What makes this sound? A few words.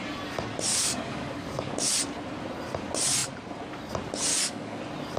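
hand pump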